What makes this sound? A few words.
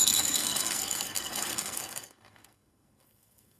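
pouring liquid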